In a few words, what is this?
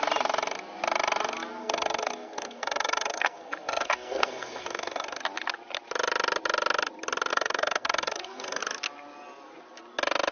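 hammer and chisel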